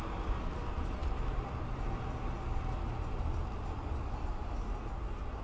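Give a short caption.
Steady low road and engine rumble heard from inside a car cruising on a highway.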